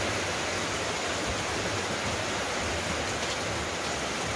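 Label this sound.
rain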